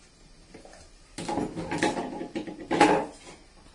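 Kitchen utensils being handled on a table: about two seconds of clattering knocks and scrapes from steel vessels and a spoon, with the loudest knock about three seconds in.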